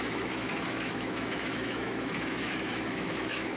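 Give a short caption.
Popcorn pouch-packing machine running steadily, a form-fill-seal packer with a rotating cup filler. It gives a constant motor hum under a continuous mechanical clatter.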